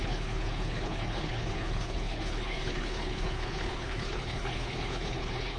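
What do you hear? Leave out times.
New Holland TT4.65 tractor's diesel engine running steadily under load, pulling a mounted plough through the field, heard from inside the cab as a continuous low drone.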